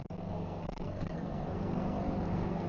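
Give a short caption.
Low, steady running of a passing Red Funnel car ferry's engines, heard over a continuous rush of wind and water.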